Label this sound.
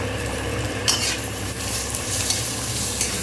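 frying oil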